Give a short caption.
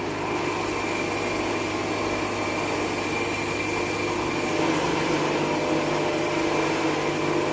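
Small gasoline engine running steadily at a constant speed, driving a forage chopper that is cutting forage for silage.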